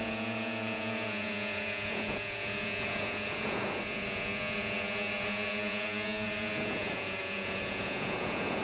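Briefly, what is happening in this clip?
Electric motors and propellers of a small radio-controlled aircraft carrying the camera in flight: a steady whine whose pitch rises and falls with the throttle.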